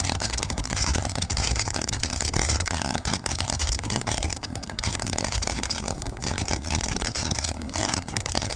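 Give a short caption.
A vehicle on the move.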